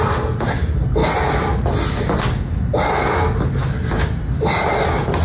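A man breathing out sharply in short hissing bursts, about one a second, with each strike as he shadowboxes a set of knee strikes.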